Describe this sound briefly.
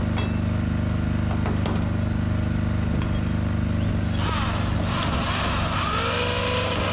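An engine running steadily at a constant speed, with a few short bursts of hissing noise over it.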